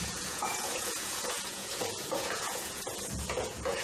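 Potato curry with freshly added water sizzling in a non-stick kadai under a steady hiss, while a wooden spatula stirs through it with a series of short scrapes against the pan.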